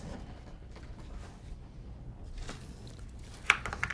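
Plastic air-pillow packing and cardboard being handled inside a shipping box: quiet rustling, with a few sharp crackles near the end.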